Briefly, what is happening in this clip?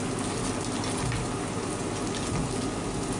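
Squash simmering in coconut milk in a frying pan, a steady bubbling hiss.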